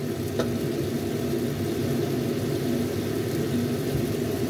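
Chicken in tomato sauce simmering in a wok on a gas stove, under a steady low rumble, with a faint click about half a second in.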